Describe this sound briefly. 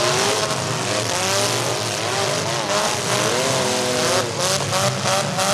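Several compact demolition derby cars' engines revving hard at once, their pitches rising and falling as they push through the mud.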